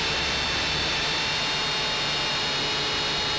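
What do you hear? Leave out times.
A loud, steady mechanical drone with several whining tones that waver slightly in pitch, unbroken throughout.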